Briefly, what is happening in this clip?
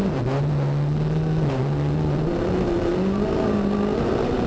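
Rally car engine heard from inside the cockpit, revving hard with its pitch climbing and dropping as the driver shifts up and down through the gears between corners.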